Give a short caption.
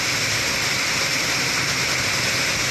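Mountain waterfall, partly frozen over, pouring into a rocky plunge pool: a steady, hissing rush of falling water that never changes.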